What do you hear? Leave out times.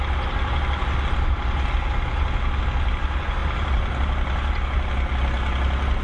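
Fiatagri 110-90 tractor's diesel engine running steadily under load while pulling a plough through the soil.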